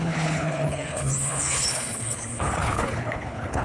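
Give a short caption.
Mack Granite garbage truck with a split-body McNeilus rear loader driving past close by.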